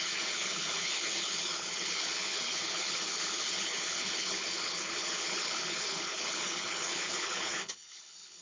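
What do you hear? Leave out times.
Small gas welding torch (Donmet 132A micro) burning with a steady hissing flame.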